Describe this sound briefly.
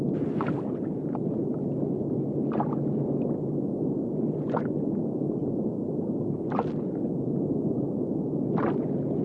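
Underwater ambience: a steady low rush of water.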